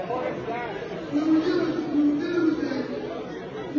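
Only speech: a voice amplified through a hall's sound system, words indistinct, with audience chatter underneath.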